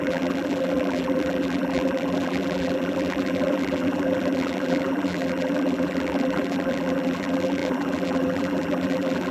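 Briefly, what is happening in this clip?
Steady machine hum with a constant mid-pitched tone, unchanging throughout.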